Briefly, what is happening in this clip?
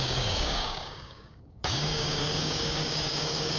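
Small camera drone's electric motors and propellers whining steadily, loud and close, as picked up by the drone's own microphone.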